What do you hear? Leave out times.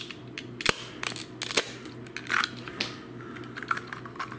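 Plastic hand-held egg-cracker gadget clicking and rattling irregularly as it is squeezed and handled around an egg.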